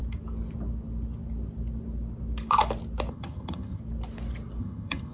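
A few light clicks and taps of small items being handled and set down on a workbench mat, the sharpest cluster a little before halfway, over a faint steady hum.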